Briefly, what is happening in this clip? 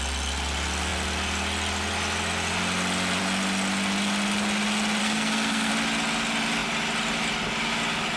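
Fendt 311 LSA Turbomatik tractor engine running under way.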